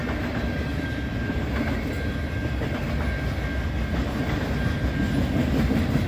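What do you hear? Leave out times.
CN freight cars rolling past a level crossing at about 36 mph, with a continuous rumble and steel wheels clacking over the rail joints. A steady high ringing tone from the crossing bell runs underneath.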